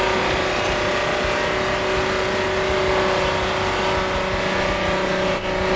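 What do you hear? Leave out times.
Electric swingblade sawmill's circular blade running and cutting through a gum log: a steady motor-and-blade whine over a rough sawing hiss.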